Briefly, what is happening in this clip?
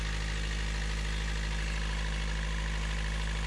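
Sailboat's inboard engine idling steadily, with a faint, steady high squeak from the alternator, which is charging the batteries in bulk.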